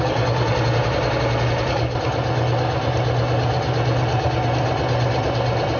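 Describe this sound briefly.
Electric sewing machine running steadily at speed, stitching a straight seam through fabric.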